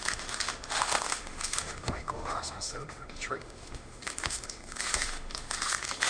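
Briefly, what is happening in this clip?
Trading cards handled in a stack: cards slid and flicked one behind another, giving a run of short papery scrapes and crinkles.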